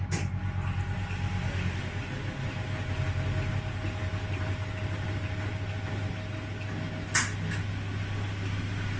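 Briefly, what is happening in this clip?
1968 Scharpf Elektronica 2920 washing machine running through its boil-wash programme, its motor giving a steady low hum.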